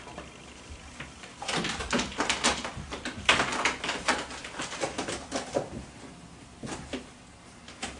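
Ragdoll kittens scrambling over a carpeted cat tree. A dense flurry of scratching claws and clicks starts about one and a half seconds in and lasts several seconds, then thins to a few scattered taps.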